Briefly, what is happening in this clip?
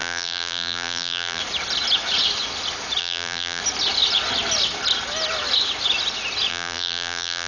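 A dense, continuous chorus of small birds chirping, many short high chirps overlapping.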